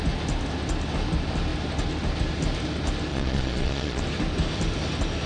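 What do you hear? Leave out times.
Train running: a steady low rumble with faint clicks over it.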